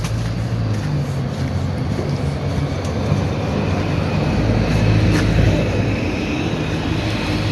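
City street traffic: a steady engine and tyre rumble from cars on the road, growing louder a little past halfway.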